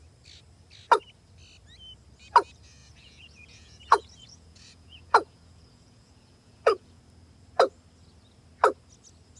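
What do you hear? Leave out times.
A rail (gà nước) calling a series of short, loud notes that each slide downward in pitch.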